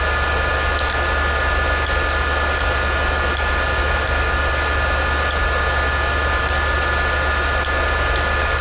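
Computer mouse buttons clicking about a dozen times at uneven intervals as sculpting brush strokes are made, over a steady electrical hum.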